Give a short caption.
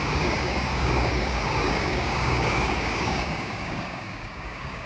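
A Northern Ireland Railways diesel multiple-unit train passes along the platform.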